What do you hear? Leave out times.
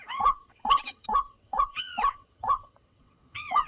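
Bird-lure recording of swamp rails calling, a mix of white-breasted waterhen, moorhen and crake calls.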